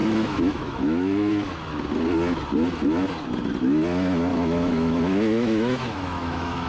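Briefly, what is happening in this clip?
KTM dirt bike engine being ridden on rough trail.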